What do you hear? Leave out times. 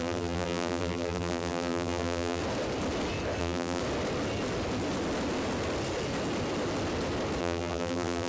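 Fireworks crackling and banging without a break, so loud that the recording is overloaded into a steady wall of noise.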